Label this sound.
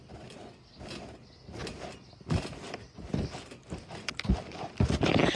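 trampoline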